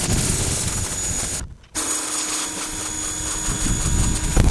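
Ryobi electric pressure washer running and spraying water, a steady machine noise with a hiss of spray. It cuts out abruptly for a moment about two seconds in, where one clip ends and another begins.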